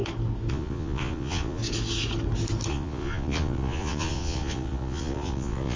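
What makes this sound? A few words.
trading cards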